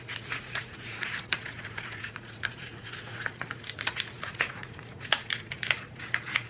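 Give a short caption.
Crinkling and crackling of a white adhesive sticker sheet as excess material is peeled by hand from its backing, in many short irregular crackles.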